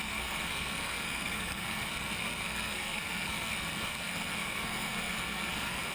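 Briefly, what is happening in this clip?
Steady drone of a Cessna 172's engine and propeller mixed with rushing airflow over a camera mounted on the wing, with the plane on final approach.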